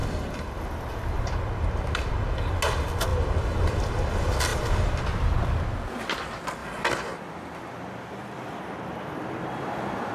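Skateboard wheels rolling on concrete with a steady low rumble, broken by a few sharp clacks of the board. The rumble stops about five and a half seconds in, and a few more clacks follow, the loudest a sharp crack about six and a half seconds in. After that only a faint even hiss remains.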